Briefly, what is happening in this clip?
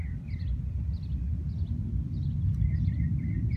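Small wild birds chirping and trilling on and off in quick runs of short notes, over a steady low outdoor rumble.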